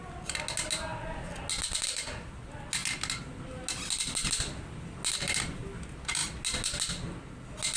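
Hook winch gear of a Huina 1:60 diecast crawler crane clicking as it is turned by hand, in quick bursts of clicks a little over once a second. The winch is catching slightly as it turns.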